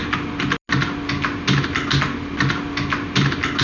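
Computer keyboard keys tapped one after another, a few keystrokes a second, as a password is typed in. The audio drops out for a moment just under a second in.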